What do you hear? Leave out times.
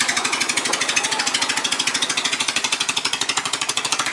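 Small boat engine running steadily close by, a rapid, even pulsing putter.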